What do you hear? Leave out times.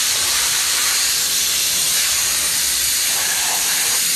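Pressure washer jet spraying water over a Baja 5b RC buggy's chassis: a loud, steady hiss with a steady hum underneath.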